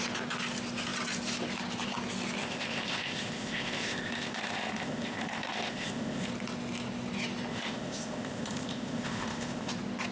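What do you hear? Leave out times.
Paper and sticker handling: a sticker book's pages rustling, stickers peeled off their backing sheet and pressed onto planner pages, in scattered soft rustles, scratches and taps over a faint steady hum.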